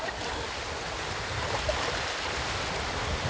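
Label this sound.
waves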